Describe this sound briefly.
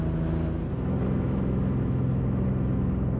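A fishing boat's engine running steadily under way, over the rush of water along the hull.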